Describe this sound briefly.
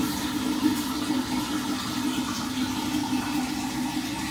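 Toilet flush: water swirling in a whirlpool down a freely draining pipe, a steady rush with a faint hum in it.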